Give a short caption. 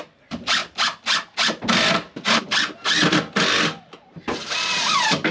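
Cordless drill-driver driving screws into plywood in many short trigger bursts, each starting and stopping sharply.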